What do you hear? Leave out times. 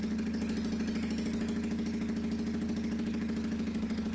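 2005 Honda Shadow Spirit 750's V-twin running cold without choke just after start-up, loud and pulsing through Vance & Hines Straightshots pipes with no baffles.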